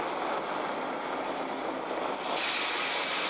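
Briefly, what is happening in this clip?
Falcon 9 rocket's nine Merlin first-stage engines firing during ascent, a steady, loud, noisy roar.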